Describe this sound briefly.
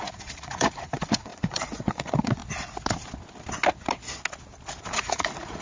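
Plastic air filter box housing being handled and pushed back into place: irregular hard plastic knocks and clicks, about a dozen sharp ones, with rubbing and rustling between them.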